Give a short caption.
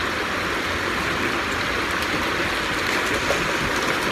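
Shallow creek flowing over rocks: a steady, even rush of water.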